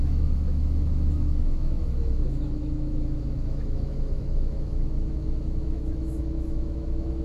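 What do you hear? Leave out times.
City bus engine and road rumble heard from inside the passenger cabin while the bus drives along. The engine note climbs and drops several times, and the deep rumble swells in three long stretches.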